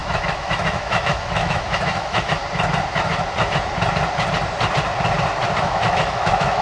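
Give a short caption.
Keisei 3100-series electric train passing close by.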